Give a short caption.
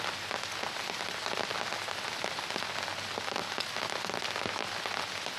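Rain falling steadily, a dense patter of drops.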